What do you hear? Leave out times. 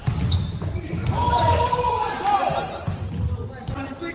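Basketball being dribbled and bounced on a hardwood gym floor during play, repeated irregular bounces ringing in a large hall, with players' voices calling out.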